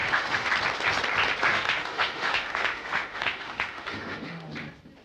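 Audience applauding, starting all at once and fading away near the end.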